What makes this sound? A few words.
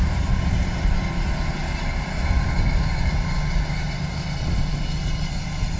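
tractor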